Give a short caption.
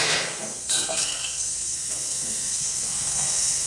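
Pressurised spray hissing in blasts over a steady background hiss.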